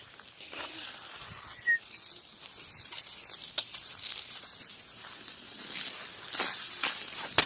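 Rustling and rubbing of a phone being handled against clothing, with a few scattered sharp clicks; the loudest click comes near the end.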